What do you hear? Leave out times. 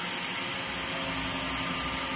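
HNK VTC-20/25 CNC vertical lathe running, a steady mechanical hum and hiss.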